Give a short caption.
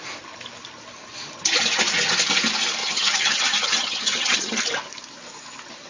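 Water and a batch of goldfish poured into an aquarium.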